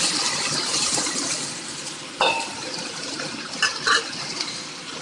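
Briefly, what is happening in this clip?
Sliced bitter gourd and tomatoes sizzling in a hot wok while a spatula stirs them.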